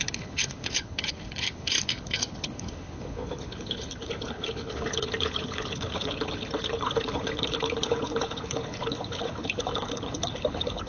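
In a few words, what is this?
pouring water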